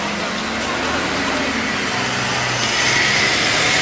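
City street traffic at close range: a vehicle engine running loudly nearby, its pitch shifting, over a steady din of traffic and crowd hubbub.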